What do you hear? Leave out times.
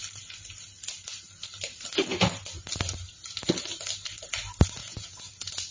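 Mustard seeds and dried red chillies sizzling in hot coconut oil in an aluminium pot, with scattered sharp pops as the seeds begin to splutter.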